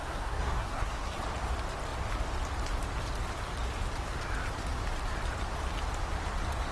old tree, river Drava, Loka - rain
Starše, Slovenia, 22 February 2015